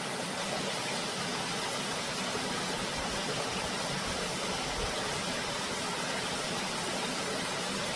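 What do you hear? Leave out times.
Steady, unbroken rushing noise with no rhythm or pitch, spread evenly from low to high.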